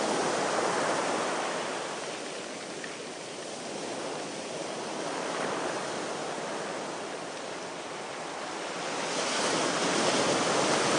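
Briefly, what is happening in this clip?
Sea waves washing on a shore.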